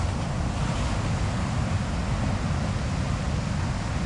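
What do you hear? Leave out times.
Ocean surf breaking and washing over a boulder beach in a steady rush, with wind rumbling on the microphone.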